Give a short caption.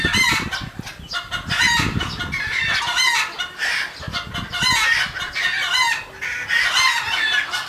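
A flock of red junglefowl clucking and calling as they feed, many short overlapping calls going on without a break.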